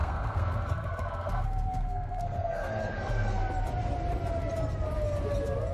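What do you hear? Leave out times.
Loud emergency vehicle sirens, more than one sounding at once, with wailing tones that rise and fall.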